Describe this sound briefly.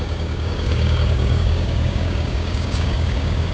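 Suzuki Bandit 1250F's inline-four engine idling steadily.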